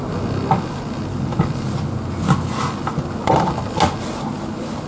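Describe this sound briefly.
Kitchen knife cutting small chunks of potato on a wooden cutting board: a few scattered, sharp taps of the blade against the board.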